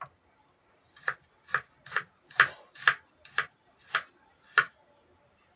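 Kitchen knife slicing shallots, garlic and chillies on a wooden cutting board. About nine sharp knocks, roughly two a second, as the blade comes down on the board.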